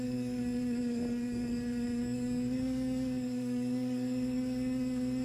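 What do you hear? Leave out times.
Disco Pro drone's electric motors and propellers heard from the onboard camera.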